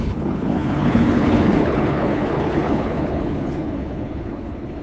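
Running train: a steady rumble and rushing of wheels and air that swells about one and a half seconds in and then slowly fades.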